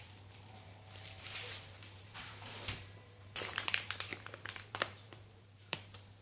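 Plastic parts bag being handled, crinkling and rustling. A run of sharp crackles and clicks comes about three and a half to four and a half seconds in.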